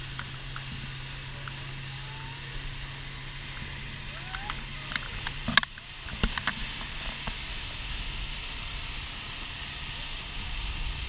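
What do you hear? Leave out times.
Motorboat running at speed over open water: engine drone, water hissing and splashing along the hull, and wind buffeting the microphone.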